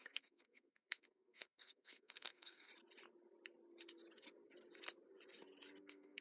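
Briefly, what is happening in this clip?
A small sheet of origami paper being folded and creased by hand into a plum blossom: irregular crisp crackling and rustling of the paper as the petals are pressed and shaped.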